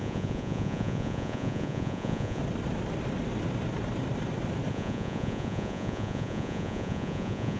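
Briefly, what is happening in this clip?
OH-58 Kiowa helicopter in flight, heard from inside the cockpit: the steady noise of its rotor and turbine engine.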